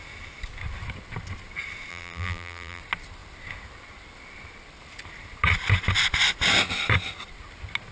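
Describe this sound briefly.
Climbing rope being handled at a belay, with low wind rumble on the microphone.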